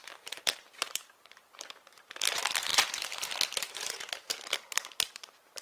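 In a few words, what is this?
plastic bag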